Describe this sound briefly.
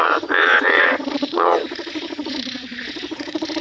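Chorus of breeding male Indian bullfrogs calling.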